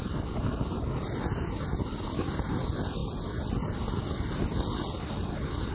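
Band saw running steadily while ripping a neem plank lengthwise, a loud even rumble of motor and blade in the cut.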